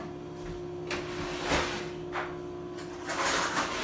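A few short knocks and clatters of kitchen utensils and drawers as a fork is fetched, then a denser scraping clatter near the end, over a steady low hum.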